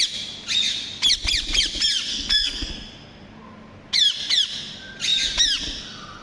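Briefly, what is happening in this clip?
Indian ringneck parakeets squawking.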